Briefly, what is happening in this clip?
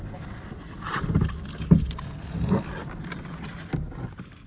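Irregular knocks, bumps and rustling of a kayaker shifting in his kayak, handling his paddle and grabbing at overhanging branches and twigs.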